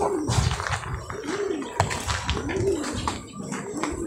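A dove cooing: three short arched coos a little over a second apart, quiet against the outdoor background.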